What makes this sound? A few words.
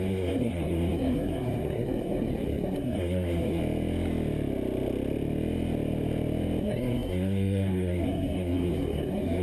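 ATV engine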